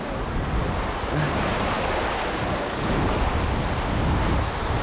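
Sea surf washing in over shallow water in choppy conditions as the tide comes in, with wind buffeting the microphone.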